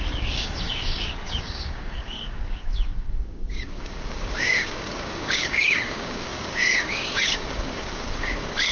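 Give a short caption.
Alpine choughs calling: many short, high chirping calls over a steady background hiss.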